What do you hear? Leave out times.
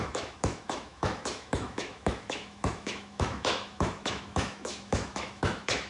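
Soccer ball being juggled on the feet.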